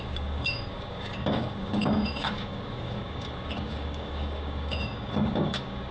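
Metal-on-metal clinks and knocks from Honda MRVA automatic transmission parts being handled during teardown: bearings, washers and gears knocking against each other and against a pick tool. There is a pair of sharp clinks about one and a half seconds in and another pair near the end, with faint short ringing between them.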